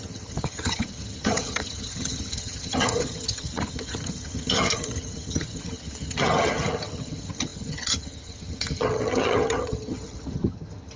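Metal tongs clicking and scraping against an expanded-metal grill grate as grilled beef short ribs are lifted onto a paper plate, in a run of irregular clicks with one sharp clack about seven and a half seconds in. Between the clicks come short hissy stretches of meat sizzling and the wood fire crackling under the grate.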